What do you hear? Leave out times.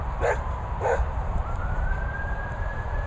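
Emergency-vehicle siren wailing.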